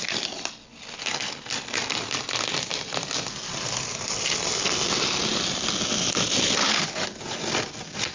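Blue painter's tape being peeled off painted wooden shiplap paneling, crackling and crinkling as the adhesive lets go. Irregular crackles throughout, with a longer continuous rip in the middle, all fairly faint.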